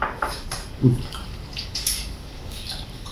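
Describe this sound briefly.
People eating at a table: chopsticks clicking and scraping against porcelain bowls, with mouth sounds of chewing, as scattered small clicks. Several sharper clicks stand out.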